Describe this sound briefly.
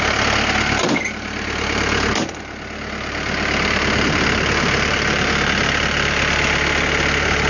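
Takeuchi TL250 compact track loader's diesel engine idling steadily.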